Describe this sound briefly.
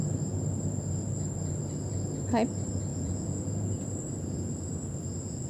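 Insects chirring on one steady high-pitched note.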